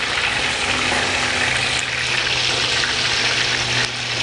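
Chicken leg quarters deep-frying in a stockpot of hot oil: a steady sizzle of vigorously bubbling oil, stirred up by the water left in the parboiled chicken.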